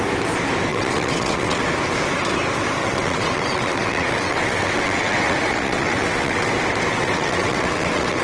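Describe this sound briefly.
Dump truck running steadily along a paved road, with engine and tyre noise heard from the cab.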